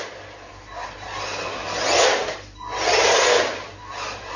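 Haiboxing 16889 1/16-scale RC monster truck drifting and spinning donuts on a polished floor: tyres scrubbing and its brushed RC390 motor whirring, in surges that swell and fade with the throttle.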